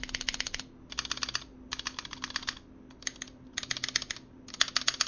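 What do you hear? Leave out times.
Keyboard spacebar pressed rapidly again and again, its keycap clacking on the plate-mounted stabilizer, with a few brief pauses.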